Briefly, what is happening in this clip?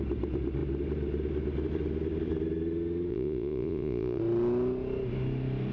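Motorcycle engine running under way.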